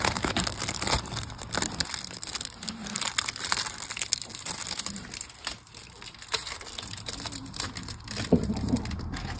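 Crinkling and crackling of a clear stamp set's plastic packaging being handled, with irregular small clicks.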